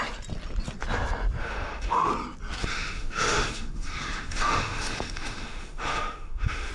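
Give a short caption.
A person breathing hard in quick, noisy breaths.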